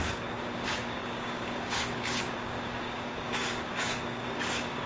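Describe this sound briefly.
Aerosol spray-paint can hissing faintly in about a dozen short, irregularly spaced bursts, misting light coats of paint through a camouflage stencil.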